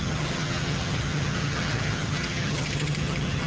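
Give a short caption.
Vehicle engine running steadily with road noise, heard from inside the moving passenger compartment: a constant low drone.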